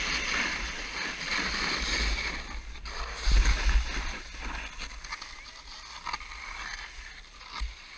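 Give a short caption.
Snowboard sliding and carving over snow: a scraping hiss that swells and fades with each turn. Wind buffets the helmet camera's microphone throughout.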